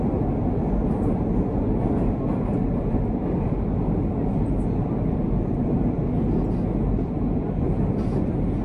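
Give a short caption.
Minsk Metro train running through the tunnel, heard from inside the car: a steady loud rumble of wheels and running gear.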